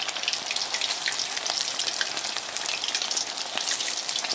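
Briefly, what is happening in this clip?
Potato-starch-coated chicken wing pieces deep-frying in hot oil.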